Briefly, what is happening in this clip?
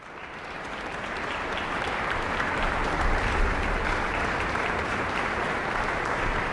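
Audience applauding, a dense steady patter of many hands clapping.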